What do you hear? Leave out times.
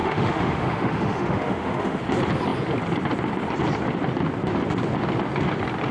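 Fireworks going off at a distance, a dense steady wash in which the separate bangs and crackles run together.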